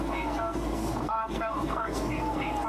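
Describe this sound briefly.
Steady cabin drone of a Boeing 737-800 in flight, its CFM56-7B engine and the rushing airflow heard from a window seat beside the engine.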